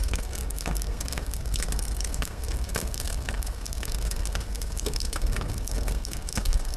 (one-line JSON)
{"title": "Cour du Bas - ça goutte", "date": "2013-02-17 11:48:00", "description": "Au matin sous le soleil, la neige fond et libère ses gouttes.", "latitude": "47.96", "longitude": "6.83", "altitude": "498", "timezone": "Europe/Paris"}